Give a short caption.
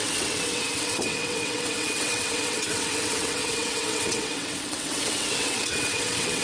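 Band saw cutting machine for jumbo tissue rolls running.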